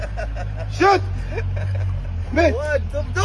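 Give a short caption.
Sports car engine idling with a steady low hum.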